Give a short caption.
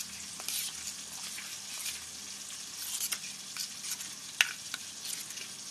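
Metal spoon stirring thick spiced yogurt in a steel bowl, clicking and scraping against the sides.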